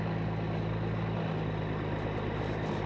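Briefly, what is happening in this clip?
Straight-piped Caterpillar 3406 diesel in a loaded International dump truck, running hard as the truck drives.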